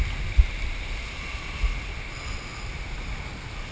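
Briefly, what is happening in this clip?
Wind buffeting an action camera's microphone: a low, gusty rumble that swells and fades.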